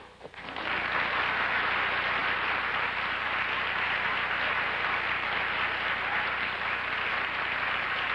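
Studio audience applauding, starting about half a second in and holding steady.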